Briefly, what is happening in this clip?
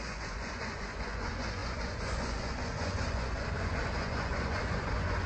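Union Pacific excursion train behind steam locomotive Big Boy 4014 rolling past.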